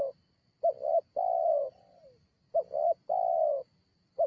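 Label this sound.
dove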